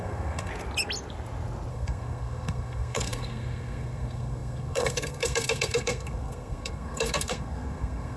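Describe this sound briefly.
A small bird pecking at a pickup truck's side window glass with its beak: several runs of quick, sharp taps, with a single tap between them.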